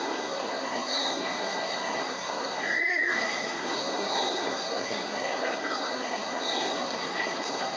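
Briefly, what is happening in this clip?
Grey-headed fish eagle calling.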